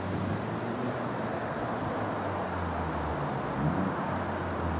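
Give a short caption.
Downtown street ambience.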